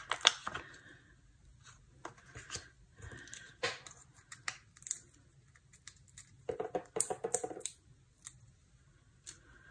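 Foam adhesive dimensionals being peeled off their paper backing sheet and pressed onto the back of a cardstock piece: faint, scattered crackles and rustles, with a denser run of peeling crackles about seven seconds in.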